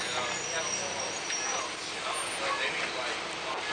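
Cabin noise inside a 2005 Gillig Phantom transit bus, its Cummins ISL diesel and Voith transmission running steadily, with people talking in the background.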